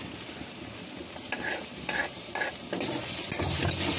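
Chopped onion and green chilli sizzling in hot oil in a pan, with a spoon knocking against the pan about twice a second from about one and a half seconds in. The sizzle grows louder near the end.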